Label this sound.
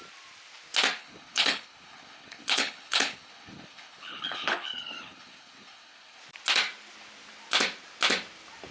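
knocks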